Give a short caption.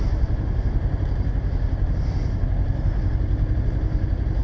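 Kawasaki Ninja 400 parallel-twin engine idling steadily.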